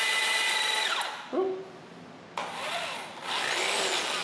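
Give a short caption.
Electric hand drill running slowly and steadily with a pitched whine, boring down through a Model T Ford engine's lifter bore into the cast-iron valve guide.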